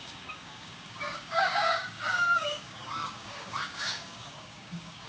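A rooster crowing about one and a half seconds in, followed by a few shorter calls.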